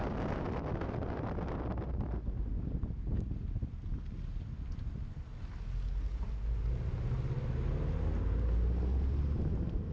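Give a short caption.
Wind buffeting the microphone over the turbocharged flat-four engine and tyres of a 2015 Subaru WRX STI on the move.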